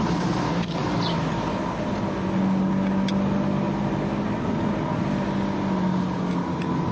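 Steady engine and road noise inside the cabin of a moving car, with a few brief clicks.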